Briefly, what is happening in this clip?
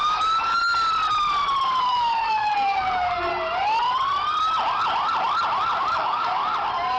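Fire engine siren sounding loud and close as the truck passes.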